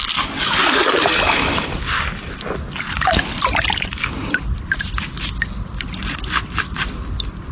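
Shallow lake water sloshing and trickling, loudest about half a second in, then settling into faint drips and small splashes.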